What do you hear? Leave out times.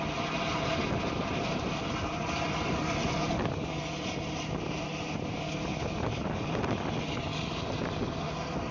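Passenger tour boat's engine running steadily while under way, a constant low drone, with wind buffeting the microphone.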